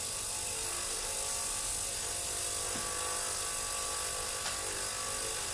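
Small ultrasonic cleaning bath running with airbrush parts in the cleaning liquid: a steady electric buzz over a hiss, without change.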